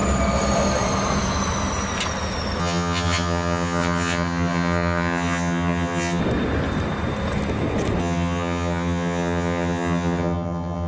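Diesel freight locomotives running as they pull away, with a steady low engine hum, a high whine that slowly falls in pitch, and scattered sharp clicks from the wheels on the rails. The sound drops off abruptly near the end.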